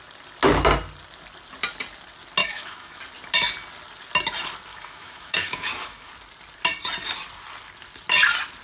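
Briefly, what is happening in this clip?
A cooking spoon stirring vegetables in a stainless steel pot, knocking and scraping against the metal in about a dozen sharp clinks.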